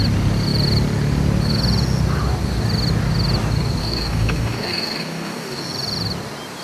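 Insects chirping in short, rhythmic trilled pulses, about one and a half a second, over a low rumble that fades about four and a half seconds in.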